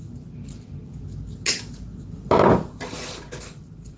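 Wire nips snipping the wired artificial boxwood garland once, a sharp click, then a louder knock about a second later and a brief rustle of the garland.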